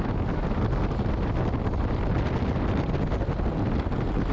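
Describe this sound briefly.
Small biplane's piston engine and propeller running steadily while the plane taxis, heard from beside the open cockpit.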